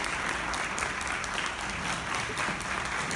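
Audience applauding: a steady round of many hands clapping at once.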